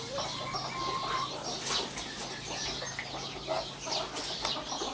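Rhode Island Red chicks peeping in quick, high chirps beside their Thai fighting-breed mother hen, who clucks.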